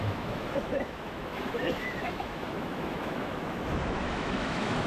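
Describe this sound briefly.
Whitewater rapids rushing and churning around an inflatable raft, with wind buffeting the microphone.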